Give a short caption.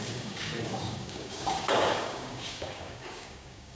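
Table tennis ball clicking sharply off the bats and the table in a fast doubles rally.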